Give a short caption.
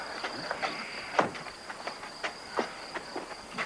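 A steady high insect trill, like crickets chirring in a field, over irregular shuffling footsteps and scuffs on a dirt path.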